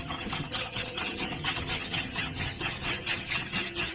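Stainless steel squeeze-handle flour sifter working flour through its mesh so there are no lumps: a rapid, even rasping, several strokes a second, as the wire agitator scrapes across the screen with each squeeze.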